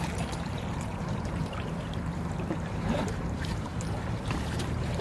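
A steady low motor hum over the wash of sea water against shore rocks.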